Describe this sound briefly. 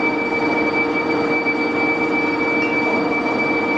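Steady machinery drone with several constant whining tones over a hum, unchanging throughout.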